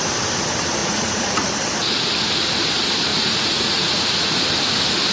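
Stream water running steadily through a rocky ravine. A steady high hiss sits on top and shifts a little lower and louder about one and a half seconds in.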